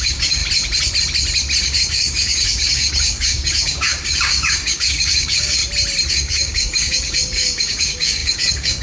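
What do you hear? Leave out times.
Garden birds singing and chirping together: a dense chorus of rapid high notes.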